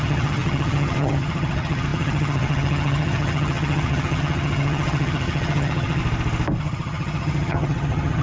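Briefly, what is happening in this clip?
An engine running steadily at a low, even hum, with the sharp knocks of sawn boards and sticks being laid on a lumber stack a few times.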